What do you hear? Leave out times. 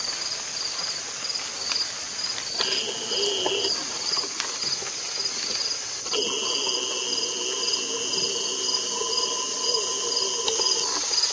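Insects chirping in a steady, rhythmic pulse.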